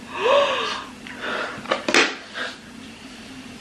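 A short gasp with a rising-then-falling pitch, then a single sharp click about two seconds in as the cardboard gift box holding a broken chocolate egg is handled.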